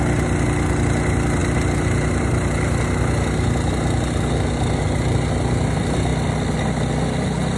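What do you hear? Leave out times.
Walk-behind snowblower's engine running steadily as it clears snow.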